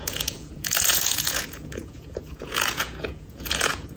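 Crunching of a bite into a crisp, flaky lobster tail pastry, loudest about a second in. Two softer crunches of chewing follow near three and four seconds.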